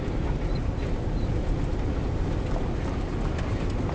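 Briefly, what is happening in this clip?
Vehicle running slowly along a rough dirt and gravel track, heard from inside the cabin: a steady engine hum and road noise, with scattered sharp clicks and knocks.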